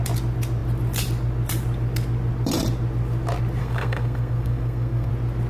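Small cardboard candy boxes handled and knocked against each other: a run of light taps and rustles, the loudest about two and a half seconds in, over a steady low hum.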